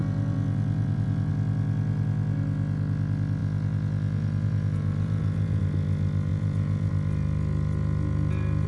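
Capsule coffee machine's pump running steadily with a rhythmic pulsing hum as it dispenses a milky stream into a glass mug.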